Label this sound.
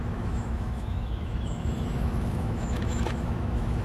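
food handling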